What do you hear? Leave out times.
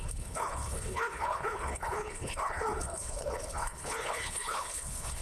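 Several dogs playing rough together, giving short yips, whines and barks throughout.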